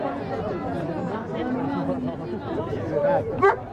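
Several people talking at once: spectators' chatter at the touchline, overlapping voices with no single clear speaker, and a short louder call near the end.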